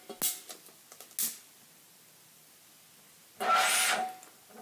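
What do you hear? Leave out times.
Fuel vapour in a glass jar catching light at the hole in the lid: two sharp clicks.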